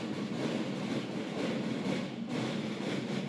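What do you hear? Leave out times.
A marching snare drum corps playing a fast, continuous march cadence. The pattern repeats.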